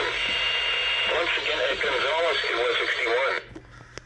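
NOAA Weather Radio broadcast voice playing through a Reecom weather alert radio's small speaker, over a steady hiss of static; the sound cuts off suddenly near the end.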